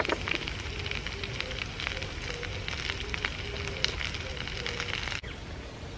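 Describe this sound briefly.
Diced onion sizzling in a frying pan on a portable gas-canister stove.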